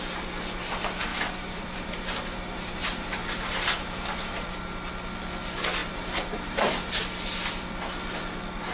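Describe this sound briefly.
Papers being handled and leafed through at a table.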